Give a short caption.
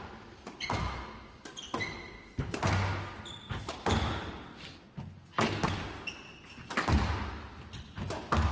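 Squash rally.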